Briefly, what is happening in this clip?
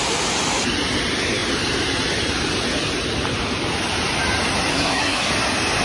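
Steady roar of Burney Falls, a broad waterfall pouring into its pool: an even, unbroken rushing noise.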